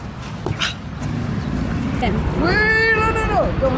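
A boy's long strained yell of effort while wrestling, rising and then falling in pitch, about three seconds in. A single sharp knock comes earlier.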